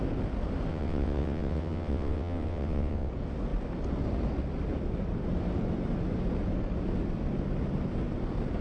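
Wind rushing over the microphone at highway speed on a 2019 Kawasaki Ninja 650, with the bike's parallel-twin engine running under it; a steady engine note comes through more clearly from about halfway to near the end.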